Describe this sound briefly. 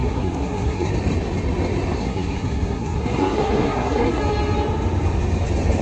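Passenger coaches of an Indian Railways express train passing close at speed: a steady rumble and rattle of wheels on rail.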